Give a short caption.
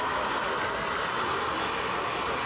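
Steady outdoor crowd din with a continuous mechanical roar beneath it, even in level throughout.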